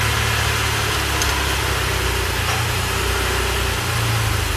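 A steady low mechanical hum, swelling slightly a little after four seconds in.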